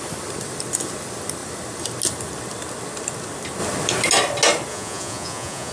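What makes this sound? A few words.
food preparation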